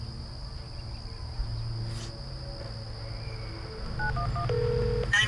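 Smartphone dialing 911: three short two-tone keypad beeps about three and a half seconds in, then a brief ringback tone and a voice answering near the end. Crickets chirp steadily in the background.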